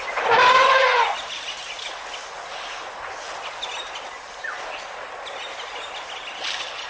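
Recorded elephant trumpeting: one loud, brassy call about half a second in, lasting under a second, then a steady background hiss.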